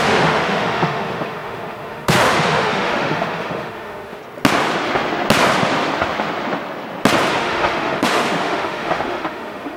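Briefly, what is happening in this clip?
Aerial firework shells bursting in a pyrotechnic display.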